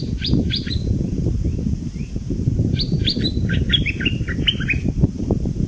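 Stripe-throated bulbul singing: three sharp, steeply falling whistled notes, then after a pause a quicker run of about eight falling notes.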